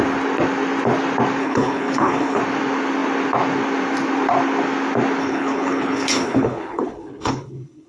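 A spatula scraping and knocking against a nonstick pan of thickened mango jam as it is stirred, in irregular light knocks, over the steady hum of an induction cooktop. About six seconds in there is a sharp click, and the cooktop's hum and fan noise die away as it is switched off, leaving a few faint knocks.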